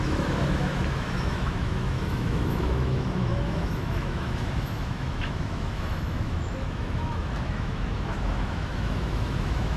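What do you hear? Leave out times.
Steady road traffic noise: a continuous low rumble of motor vehicles.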